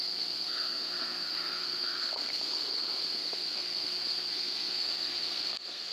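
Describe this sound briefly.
Steady, high-pitched chorus of late-summer insects (crickets or katydids) in the woods.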